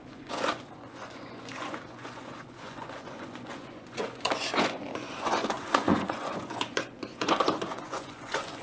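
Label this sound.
cling film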